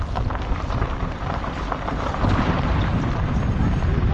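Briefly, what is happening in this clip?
Waterfall: falling water rushing loudly and steadily, heavy in the low end.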